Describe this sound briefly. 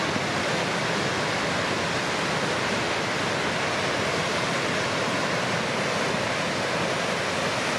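Cave Falls, a wide, low waterfall on the Fall River, rushing steadily: an even, unbroken noise of falling water.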